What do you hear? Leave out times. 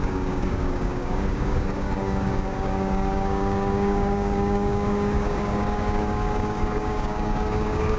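Suzuki GSX-R 1000 inline-four engine running at high revs on the move, with steady wind rush on the microphone.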